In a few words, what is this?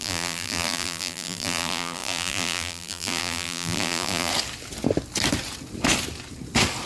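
footsteps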